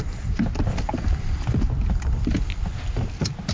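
A run of irregular soft knocks and thuds over a low rumble.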